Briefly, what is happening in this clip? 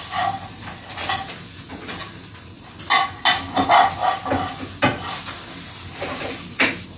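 A spatula scraping and tapping in a frying pan as an omelet is worked loose and slid onto a plate.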